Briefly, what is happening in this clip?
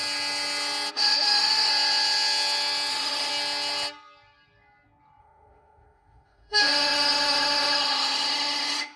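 Indian Railways locomotive air horn sounded by the loco pilot.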